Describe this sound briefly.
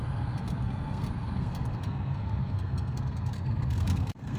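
Steady road and engine rumble heard from inside a moving car's cabin.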